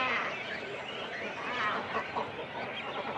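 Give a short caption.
Cormorant nesting colony heard close up: a continuous din of overlapping calls from chicks and adults on the nest.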